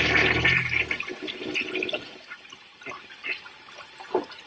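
Toilet flushing: a loud rush of water that dies away over about two seconds, followed by a few faint knocks. A low engine hum runs under the first second and stops abruptly.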